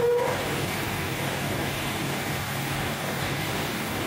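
Steady low hiss of room tone, with one brief pitched tone lasting about half a second at the very start.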